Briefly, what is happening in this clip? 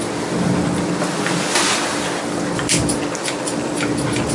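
Grooming shears snipping a small dog's hair, short runs of quick cuts with pauses between, over a steady low hum.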